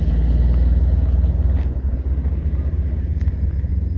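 Low, steady rumble of wind buffeting the microphone, easing slightly toward the end.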